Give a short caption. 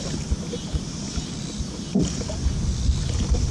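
Hollow plastic milk jug handled right against the microphone while fishing line is tied to its handle.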